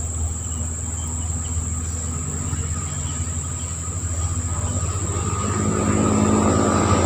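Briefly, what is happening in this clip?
Insects chirring as one steady, continuous high-pitched tone.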